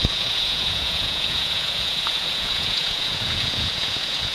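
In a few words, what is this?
waterfall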